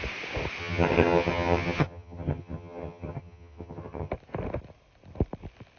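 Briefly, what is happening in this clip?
A cat playing with a toy on a rug.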